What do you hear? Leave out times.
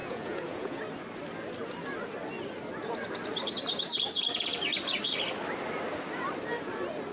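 Crickets chirping steadily in a fast, even pulse over a soft wash of the sea.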